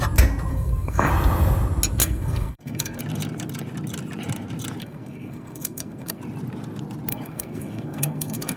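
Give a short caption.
Light metallic clicks and clinks of a wrench working the 12 mm mounting bolts of a clutch slave cylinder loose, with small tool-and-part handling noises.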